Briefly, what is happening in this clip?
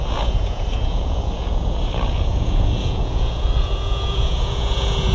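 Align T-Rex 760X electric RC helicopter flying at low head speed, its rotor and motor whine rising and falling in pitch as it moves about the sky. Wind buffets the microphone throughout as a low rumble.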